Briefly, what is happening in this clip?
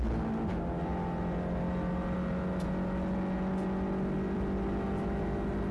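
A Golf MK7 GTI race car's turbocharged 2.0-litre four-cylinder engine, heard from inside the cabin at full throttle and shifting gears.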